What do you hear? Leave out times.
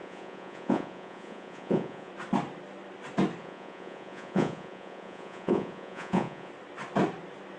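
Hands slapping onto the wooden rungs of a campus board as a climber jumps both hands up together.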